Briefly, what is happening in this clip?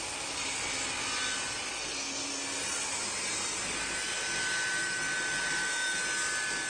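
Total 10-inch table saw (TS5152542) ripping a wide sheet of multiplex plywood.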